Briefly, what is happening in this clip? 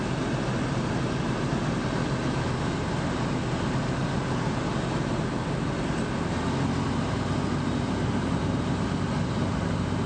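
Ultralight aircraft's engine and propeller droning steadily as heard inside the cockpit, with wind rush. The engine note shifts slightly a couple of times as power is adjusted on the approach to land.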